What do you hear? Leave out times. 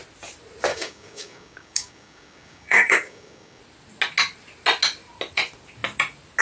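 Finger snaps.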